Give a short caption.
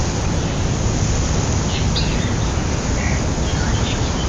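Steady outdoor ambient noise with a low rumble, with short, high bird-like chirps scattered through it.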